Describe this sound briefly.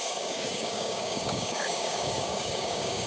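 Fish fillet sizzling in hot oil in a cast-iron skillet.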